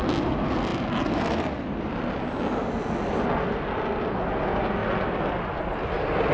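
Jet aircraft engines making a loud, steady roar overhead.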